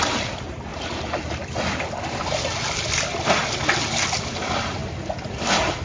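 Shallow pond water sloshing and splashing in irregular bursts as several people wade through it and push bamboo polo fish traps into the water, with a cluster of splashes in the middle and another near the end.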